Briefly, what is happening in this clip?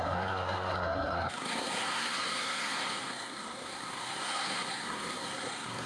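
Yamaha Warrior 350 quad's single-cylinder four-stroke engine revving hard, its pitch climbing and dropping in repeated bursts.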